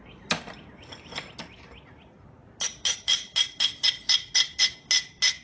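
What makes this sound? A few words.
stone abrading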